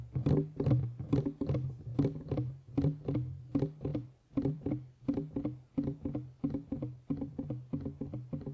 Sound effects > Objects / House appliances
Plastic bottle wobble
Stereo recording of plastic bottle rolling back and forth naturally
Push, wobble, Plastic, bootle